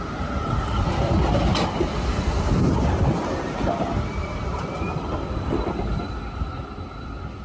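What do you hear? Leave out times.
Low-floor electric tram passing close by on curved track: a rumble of wheels with a thin, steady wheel squeal.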